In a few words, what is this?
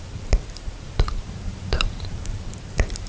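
clicks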